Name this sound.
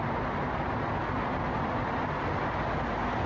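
traffic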